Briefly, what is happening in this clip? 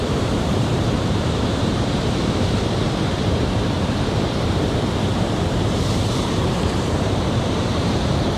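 Steady rush of water pouring over a low concrete dam spillway and churning in the pool below.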